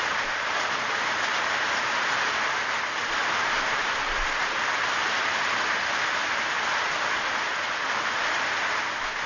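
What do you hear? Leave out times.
Rain falling steadily, a dense even hiss of many drops.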